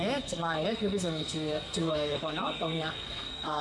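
A woman talking, with a steady high-pitched insect drone, like crickets, running behind her voice.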